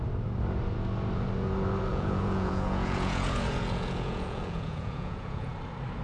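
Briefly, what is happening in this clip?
City road traffic: a steady low rumble of engines and tyres.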